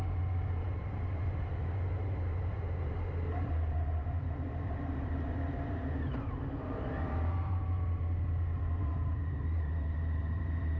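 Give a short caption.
Yamaha FJR1300AE's inline-four engine pulling the bike along the road.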